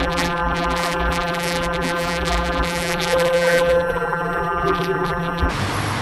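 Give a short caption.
Steady street noise of traffic.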